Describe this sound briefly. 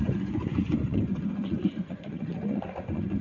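Outboard motor of a small wooden fishing boat running steadily with a fast pulsing drone.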